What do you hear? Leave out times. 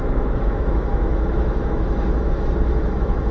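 Steady engine and road rumble inside a car's cabin as it moves slowly through city traffic.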